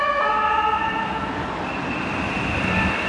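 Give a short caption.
French police two-tone sirens sounding from a passing escort convoy of police cars and motorcycles, over their engine and traffic noise. The siren tones alternate between two pitches and overlap from more than one vehicle.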